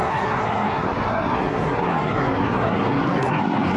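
A steady rushing noise, joined about one and a half seconds in by a motor vehicle engine's steady hum that slowly grows louder.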